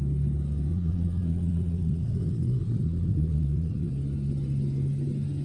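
Diesel engine of a forestry log loader running steadily at constant speed: a low, even hum that holds one pitch.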